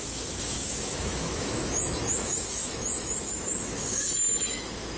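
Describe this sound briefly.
SEPTA Silverliner IV electric multiple-unit train pulling into a station platform and braking to a stop.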